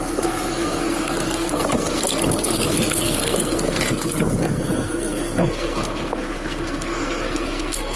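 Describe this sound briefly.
Wind buffeting the microphone of a bike-mounted camera over the rumble of a mountain bike's tyres rolling fast on pavement, with scattered knocks and rattles from the bike.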